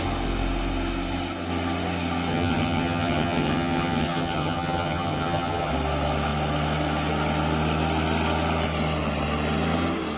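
Small farm tractor's diesel engine running at a steady speed as the tractor drives slowly past, dipping slightly near the end.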